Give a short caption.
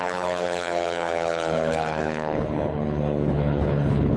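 Single-engine propeller airplane making a low pass.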